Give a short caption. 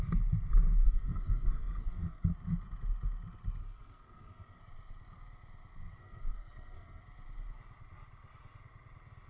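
Dirt bike engines running steadily in the background.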